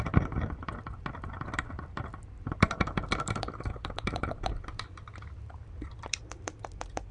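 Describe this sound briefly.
Long fingernails tapping on a small plastic R2-D2 figure held right against a microphone: a quick, uneven run of light clicks.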